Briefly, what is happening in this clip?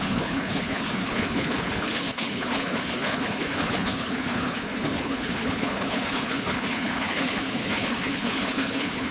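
Steady running noise of a steam train, heard from an open passenger car.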